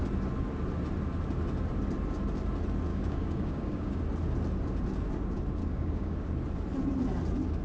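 Steady low rumble and rushing noise of a car ferry under way at sea, heard from its deck.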